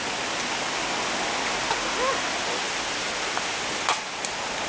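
Steady outdoor hiss, with one sharp metallic click about four seconds in and a fainter one just after, as a box-shaped find stuck to a magnet-fishing magnet is handled.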